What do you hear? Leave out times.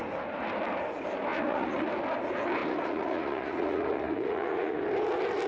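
Loud, steady jet noise from an F-16 Fighting Falcon flying a display turn overhead, with its afterburner lit.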